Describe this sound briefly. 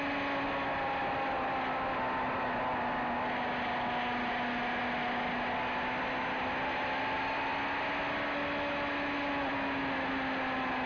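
Racing car engine heard from inside the cockpit, held at high revs with gentle rises and falls through the bends and a brief dip late on, under steady wind and tyre noise.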